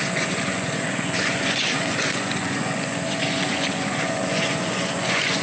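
A motor running steadily at an even pitch, with a few short rustles about one and a half seconds in and again near the end.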